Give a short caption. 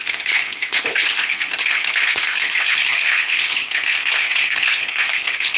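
Mustard and fenugreek seeds sizzling and spluttering in hot sesame oil in a kadai, a steady hiss under rapid, irregular pops. This is the tempering stage: the seeds bursting show the oil is hot enough.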